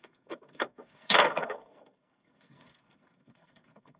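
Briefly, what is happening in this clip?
Scattered metallic clinks and clicks as battery cables and terminal hardware are handled and fitted onto golf cart battery posts.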